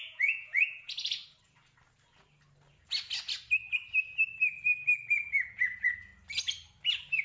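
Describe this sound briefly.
Green leafbird (cucak ijo) singing in phrases of rapid, sweeping whistled notes.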